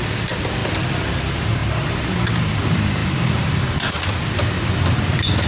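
A few sharp metallic clinks of hand tools working on a scooter's front brake caliper, scattered over a steady low rumble.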